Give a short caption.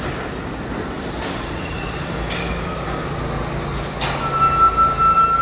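New York City subway train rumbling into the station and braking to a stop, with a couple of sharp clanks.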